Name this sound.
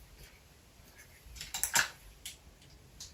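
plastic parts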